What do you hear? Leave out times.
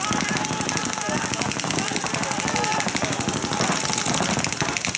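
Several paintball markers firing rapidly and continuously, many shots overlapping in a fast stream, with voices shouting over the shooting.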